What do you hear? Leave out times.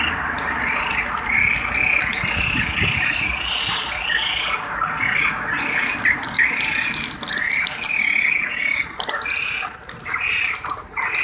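A chorus of frogs at a reedy pond, many short croaking calls overlapping and repeating: the mating calls of breeding frogs.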